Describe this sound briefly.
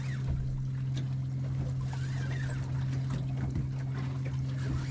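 Small boat riding at anchor.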